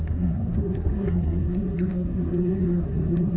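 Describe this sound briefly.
A small motor running steadily at one constant pitch, with scattered light clicks over it.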